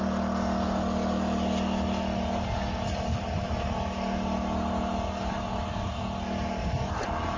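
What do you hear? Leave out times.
Small generator's engine running steadily with a constant hum, with a few light knocks.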